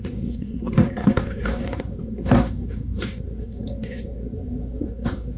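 Cardboard sneaker box and its packing being handled and opened: scattered rustling with a few light knocks, the loudest about two and a half seconds in.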